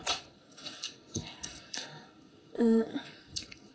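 Scattered small clicks and ticks close to the microphone, with one brief hummed voice sound about three seconds in.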